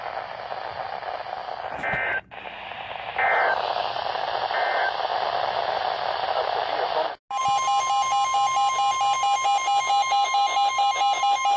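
Midland weather radio receiving a NOAA Weather Radio broadcast: static hiss with three short data-burst chirps about a second apart, an emergency alert header. After a brief dropout a loud steady alert tone sounds with a fast pulsing beep over it, and near the end the steady tone carries on alone.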